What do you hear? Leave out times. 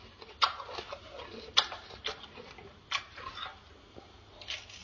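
Gorilla chewing raw red pepper with wet, irregular crunches.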